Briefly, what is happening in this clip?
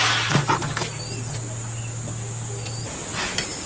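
Handheld rotary tool with an abrasive drum grinding a steel knife blade: a loud whir and hiss.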